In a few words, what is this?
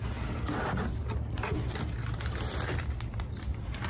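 paper packaging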